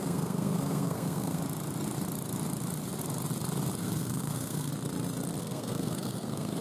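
A pack of racing go-karts with 5 hp Briggs & Stratton flathead (Raptor) engines running together at speed on a dirt oval, a steady, dense engine drone.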